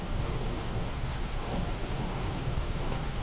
Sound effects > Vehicles
20250612-00h25 Albi Mosquito spray van - H5 XY upper window.
Subject : A truck spraying pyrethroid in the street due to someone catching the dengue fever in the area by an "asian tiger mosquito". Recorded from a first floor (GB) window. Date YMD : 2025 June night if 11-12 starting 00:25 (truck passes in front near 00:57) Location : Albi 81000 Tarn Occitanie France. Hardware : Zoom H5 XY. Weather : Clear sky, no wind. Processing : Trimmed and normalised in Audacity. Notes : There’s a parallel recording using a Zoom starting/finishing exact same time.
Albi, Tarn, street, Zoom-brand, June, spraying, 2025, anti-mosquito, 81000, field-recording, spray, ARS, pyrethroid, night, chemicals, truck, XY, H5, Altopictus